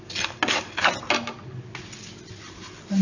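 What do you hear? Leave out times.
Wooden spatula scraping and knocking against a metal pan as dry-roasting coriander seeds and whole spices are stirred, in quick irregular strokes.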